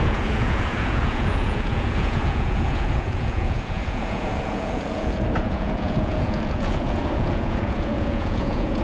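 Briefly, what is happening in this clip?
Steady wind rush and tyre rolling noise at a handlebar-mounted action camera on a moving bicycle.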